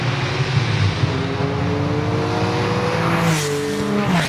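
Car engine running with its revs slowly climbing, then a quick whoosh near the end as the pitch falls sharply, like a car passing by.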